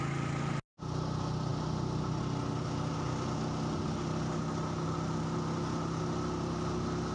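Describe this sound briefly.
Motorcycle engine of a passenger tricycle running steadily while driving along a road, heard from inside the sidecar.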